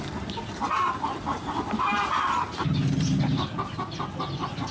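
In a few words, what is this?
chicken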